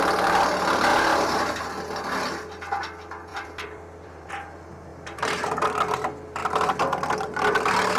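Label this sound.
wood chipper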